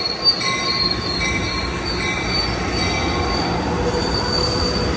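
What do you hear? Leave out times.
Bi-level passenger cars of a departing train rolling past: a low rumble of wheels on rail that grows steadily louder as the train gathers speed.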